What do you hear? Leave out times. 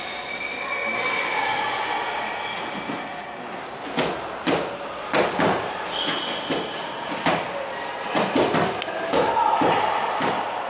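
Punches and strikes landing on a padded kick shield.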